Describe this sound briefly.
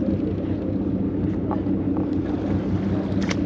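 Charter boat's engine running steadily, a low even hum, with a few faint clicks from handling tackle.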